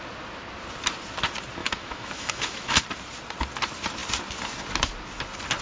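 A large paper instruction sheet being handled and folded: irregular crinkles and rustles begin about half a second in, over a steady hiss, with a couple of dull bumps later on.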